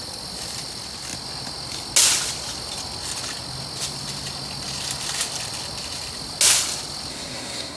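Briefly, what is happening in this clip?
Dry wood snapping.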